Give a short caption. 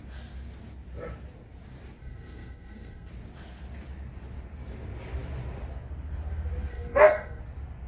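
A dog barking.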